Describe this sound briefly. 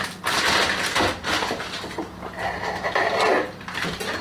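Plastic packaging of grated cheese crinkling and rustling as it is handled, in several bursts, with a few small sharp clicks and knocks among them.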